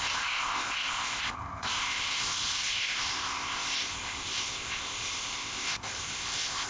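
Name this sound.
airbrush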